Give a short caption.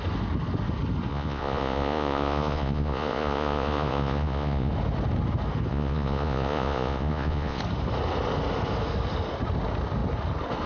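Yamaha Ténéré 250's single-cylinder four-stroke engine running as the motorcycle rides along a wet dirt trail, its pitch rising and falling several times, with wind buffeting the camera microphone.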